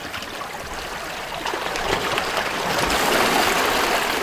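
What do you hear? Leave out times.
Seawater trickling and lapping around an oyster-covered rock. It fades in from quiet and grows steadily louder.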